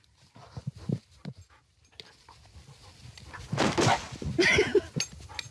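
A dog panting, then a quick run of about five short pitched yelps about four and a half seconds in, just after a brief rustling burst.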